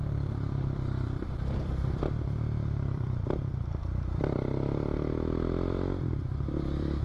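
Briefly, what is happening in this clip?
KTM motorcycle engine with an Akrapovic exhaust and the DB-killer removed, running steadily on the move.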